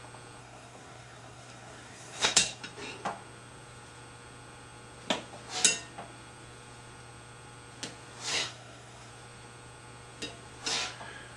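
A modified metal cheese-cutter wire slicing facets up the wall of a soft clay pot: four quiet strokes about two and a half seconds apart, each a light metal click followed by a short swish.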